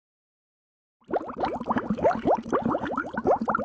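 Dead silence, then about a second and a quarter in a dense, continuous bubbling of water starts: many quick overlapping rising blips.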